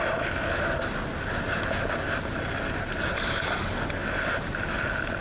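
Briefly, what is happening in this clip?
Scraping, rustling and scattered clicks of braided line being gathered by hand and coiled into a plastic bucket on a concrete pier, over a steady background drone.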